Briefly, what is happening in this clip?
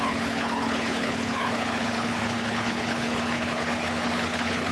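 Off-road 4x4's engine working through deep mud, holding a steady drone at constant revs for long stretches.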